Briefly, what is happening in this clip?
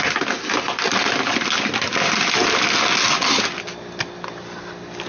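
Plastic bags of frozen dumplings crinkling and rustling as they are handled, in a dense run of irregular crackles and clicks.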